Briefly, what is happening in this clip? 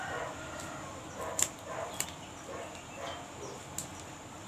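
Water spinach (kangkung) stems being snapped by hand, crisp sharp snaps at irregular intervals.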